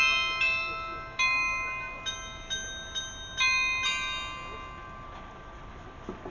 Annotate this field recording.
Under the heat of midday in Ventspils bazaar. Carillon. Sennheiser ambeo headset recording